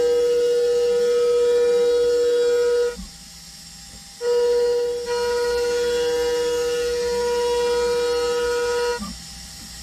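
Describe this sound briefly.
CNC milling cutter finishing an aluminium workpiece.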